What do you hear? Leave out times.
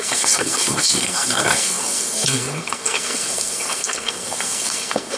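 Eating from a ceramic bowl with wooden chopsticks: the chopsticks click and scrape against the bowl again and again, along with close-up chewing and mouth sounds.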